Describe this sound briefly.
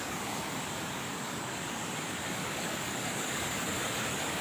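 Heavy sea surf breaking on the beach in rough, high-wave conditions.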